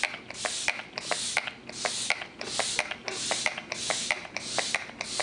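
Pump spray bottle of makeup setting spray misting the face in quick repeated pumps, each a click then a short hiss, about two to three a second.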